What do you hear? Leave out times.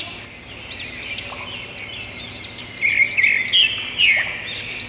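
Birds chirping.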